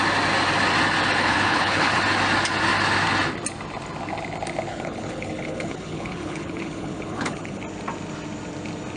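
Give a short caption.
Automatic coffee machine.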